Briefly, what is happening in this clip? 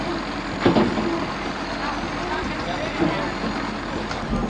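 Several people talking indistinctly over steady outdoor background noise.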